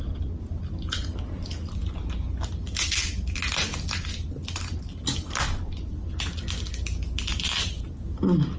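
Crab leg shells from a snow crab cluster cracking and crunching as they are snapped and pulled apart by hand, in three short bunches of sharp cracks.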